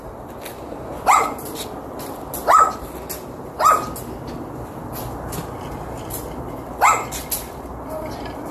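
Small yorkiepoo dog barking: four short, sharp barks, each rising quickly in pitch, with a longer pause before the last one.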